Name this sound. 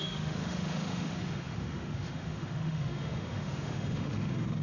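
vehicle engine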